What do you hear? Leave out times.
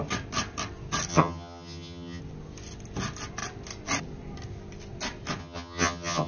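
Green jackfruit's spiny rind being sliced off against a boti blade.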